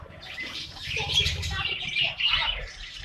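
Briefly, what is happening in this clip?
A flock of caged budgerigars chattering and chirping continuously, many birds calling over one another.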